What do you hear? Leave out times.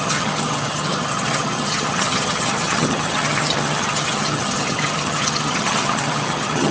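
Kitchen tap running steadily onto a sink heaped with small green lemons being washed by hand, with a few light knocks.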